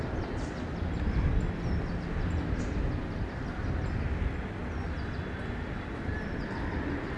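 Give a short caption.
Distant jet noise from an Airbus A350's two Rolls-Royce Trent XWB engines as the airliner climbs after takeoff: a steady rumbling hiss that slowly fades.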